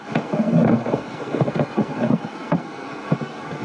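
A hockey stick knocking and scraping in a glass terrarium with a sand floor: a sharp knock right at the start, another just after, scraping and rustling through the next second or so, and one more sharp click near three seconds in.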